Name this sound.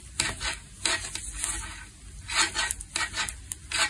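knitting needles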